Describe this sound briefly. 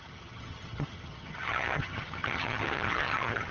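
Water splashing fades to a quiet lull.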